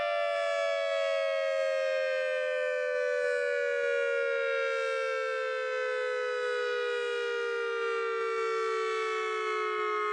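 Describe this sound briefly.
ACA outdoor warning siren driven by an analog controller.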